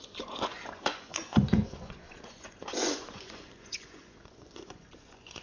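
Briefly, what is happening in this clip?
Close-up eating sounds: crunchy bites and chewing of pan-fried curry chicken and rice eaten by hand, in short irregular crackles.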